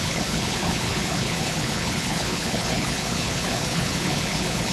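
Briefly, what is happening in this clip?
Steady hiss and low hum of an aquarium system's water circulation and pumps, running evenly with no breaks.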